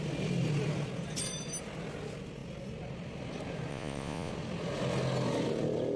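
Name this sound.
vehicle engine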